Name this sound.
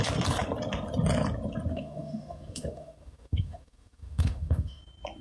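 gravel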